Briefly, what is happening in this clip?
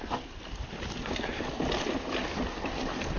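Mountain bike riding fast down a dirt trail: tyres rumbling over the ground and the bike rattling and clacking over roots and bumps, with wind rushing on the microphone.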